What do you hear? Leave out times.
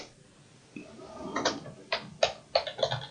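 Computer keyboard typing, faint, in irregular runs of keystrokes separated by short pauses.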